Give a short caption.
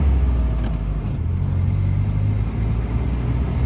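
A car driving in city traffic: steady low engine and road rumble, with the engine pitch rising and falling as it speeds up and slows.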